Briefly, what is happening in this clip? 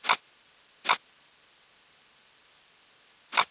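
Computer mouse clicks.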